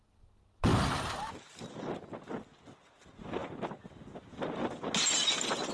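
CRT television picture tube being smashed: a sudden loud crash of breaking glass about half a second in, dying away into scattered clatter of falling pieces. A second burst of shattering glass comes near the end.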